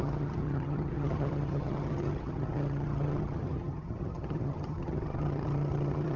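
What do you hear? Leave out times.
Motorcycle riding at a steady cruise.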